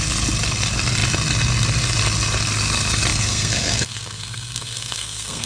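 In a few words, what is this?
frying food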